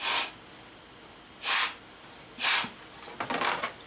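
Three short, sharp puffs of breath blown through a drinking straw to push wet watercolour paint across the paper, followed by a softer rustle near the end.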